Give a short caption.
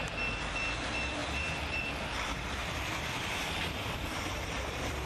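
MBTA F40PH diesel locomotive running under load as it pushes a commuter train away around a curve: a steady engine rumble with the noise of the wheels on the rails.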